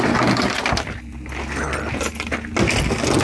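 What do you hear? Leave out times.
Tool backpacks being handled and shifted on a pickup's tailgate bed liner: rustling.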